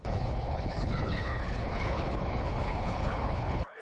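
A passenger train moving alongside the platform, heard from right beside the carriages: a loud, steady rumble and rush with a few faint high squealing tones that slide in pitch. It starts abruptly just after the beginning and cuts off just before the end.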